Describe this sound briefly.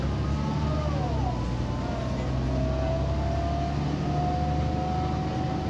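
Mercedes-Benz O405GN articulated bus's diesel engine running as the bus drives.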